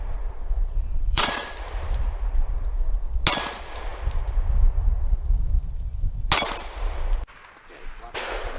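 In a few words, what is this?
pistol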